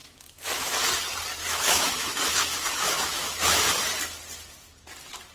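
Gift packaging rustling and crinkling as a present is handled and unwrapped, in uneven bursts, loudest about two seconds in and dying away near the end.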